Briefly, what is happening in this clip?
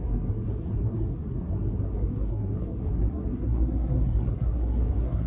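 Steady low rumble of road and engine noise heard from inside a car's cabin while driving at highway speed.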